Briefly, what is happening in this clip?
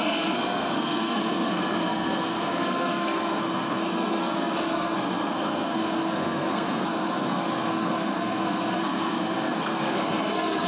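A JCB backhoe loader's diesel engine runs steadily under load, with a constant drone, while the backhoe arm digs and lifts a bucket of soil.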